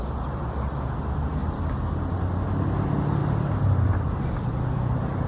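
Road traffic on a bypass: a steady rumble of passing vehicles, with a low hum swelling about halfway through.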